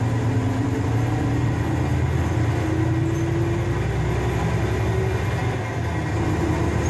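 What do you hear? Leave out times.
Inside a 1998 Ikarus 280.33O articulated diesel bus on the move: steady engine drone and body rattle.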